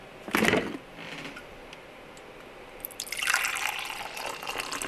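Water running steadily, starting about three seconds in, after a brief bump just after the start.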